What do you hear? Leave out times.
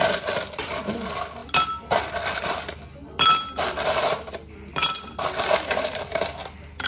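Ice cubes scooped in a plastic cup and tipped into glass tumblers, rattling in the cup and clinking against the glass in repeated bursts.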